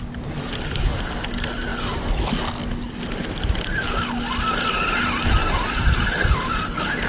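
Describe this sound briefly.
Spinning reel being cranked steadily on a snagging retrieve, under a low rumble on the microphone.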